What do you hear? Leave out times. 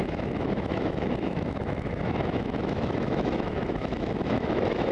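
Wind rushing over the microphone of a head-mounted camera while skiing downhill at speed, mixed with the steady hiss of skis sliding over packed snow.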